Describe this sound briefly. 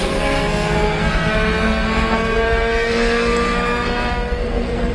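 Car engine heard from inside the cabin, accelerating hard through the gears.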